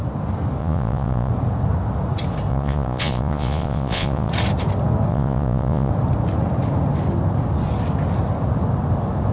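Crickets chirping in steady, evenly spaced pulses over a low, steady background rumble. A few short clicks or rustles come near the middle.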